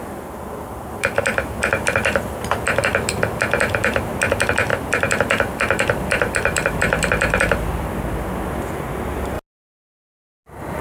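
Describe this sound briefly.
Typing on a CIY Tester68 mechanical keyboard with clicky Outemu Blue switches: rapid runs of sharp key clicks in bursts with short pauses between them.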